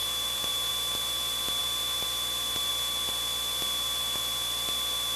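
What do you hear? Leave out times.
Steady in-cabin drone of a Cessna 172N's four-cylinder Lycoming engine and propeller in flight.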